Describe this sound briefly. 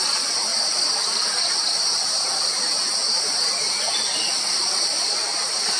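Forest insect chorus.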